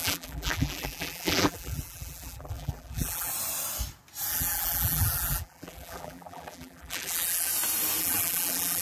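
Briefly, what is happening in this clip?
Aerosol lubricant spray can hissing in several bursts.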